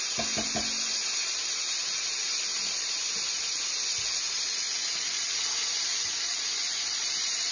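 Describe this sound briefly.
Diced bacon sizzling steadily as it fries in hot oil in a wide frying pan, the fat starting to render out.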